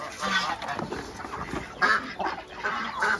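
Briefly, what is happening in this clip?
A flock of chickens clucking and squawking as they crowd a feeder, mixed with duck and goose calls.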